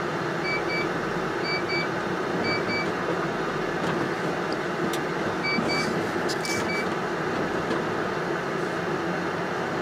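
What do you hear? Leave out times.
Steady engine and road noise inside the cab of a MAN TGS 40.480 truck driving with a newly fitted clutch kit.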